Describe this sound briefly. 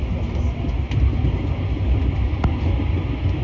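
Rubber-tyred MP14 metro train running through a tunnel, heard from inside.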